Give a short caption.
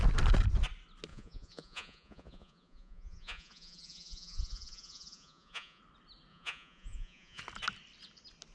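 A bird pecking at seed and peanuts on a platform feeder close to the microphone.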